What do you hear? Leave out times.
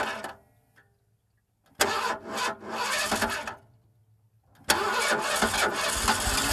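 Car engine being cranked by its starter.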